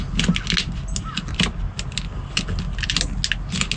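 Irregular small plastic clicks and crackles of corrugated split-loom wire tubing being worked open by hand and fitted over wires.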